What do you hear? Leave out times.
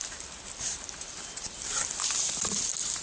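Dry grass and old stems rustling and crackling as a hand reaches in and picks a morel mushroom.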